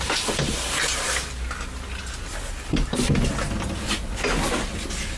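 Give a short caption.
Scattered clicks, knocks and dull thumps of a power cord and a plastic ultrasonic cleaner being handled on a tabletop.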